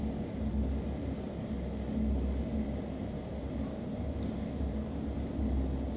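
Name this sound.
chainsaw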